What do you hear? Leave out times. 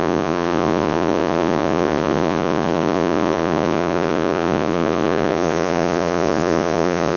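Steady rushing noise of wind and sea on the open top deck of a car ferry under way, even and unbroken throughout.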